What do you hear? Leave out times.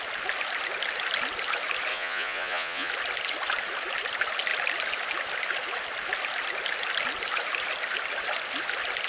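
Aquarium bubbles: a steady stream of many small bubbles bubbling and gurgling through water, with no pauses or changes.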